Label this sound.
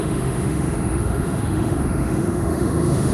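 car, cat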